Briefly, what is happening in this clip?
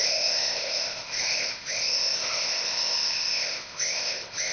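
Small stock brushed electric motor and gearbox of a Tamiya Grasshopper RC buggy, whining at high pitch as it drives. The pitch rises and falls again and again as the throttle is opened and let off, with short breaks between bursts.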